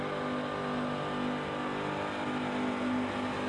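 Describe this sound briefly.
An American muscle car doing a long burnout: the engine is held at high, steady revs while the rear tyres spin and screech.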